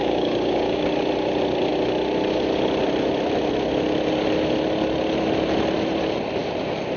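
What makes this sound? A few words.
go-kart engine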